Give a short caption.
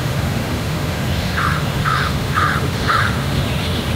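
Calm shoreline ambience with a steady low rumble.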